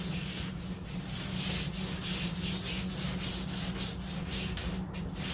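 Hand wet-sanding of a 1969 Corvette's fiberglass hood: wet sandpaper rubbed back and forth over the panel in an even rhythm of about three strokes a second. A steady low hum runs underneath.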